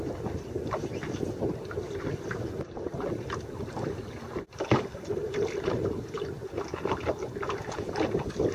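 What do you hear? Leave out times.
Wind buffeting the microphone, with water slapping against the hull of a small flats skiff.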